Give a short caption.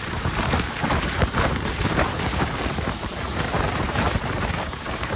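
Gravel pouring out of a dump truck's raised bed past the open tailgate: a steady, dense rattling rush of stones with a low rumble underneath.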